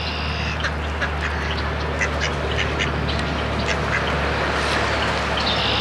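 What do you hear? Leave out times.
Mallards quacking in short repeated calls, with sharp clicks of bills pecking birdseed off gravelly ground.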